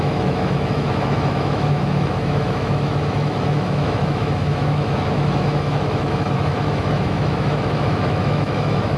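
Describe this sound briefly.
Diesel locomotive under way, heard from aboard: a steady engine hum over the even noise of the moving train.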